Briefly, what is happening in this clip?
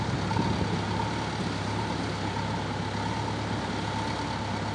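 JCB backhoe loader's diesel engine running as the machine works.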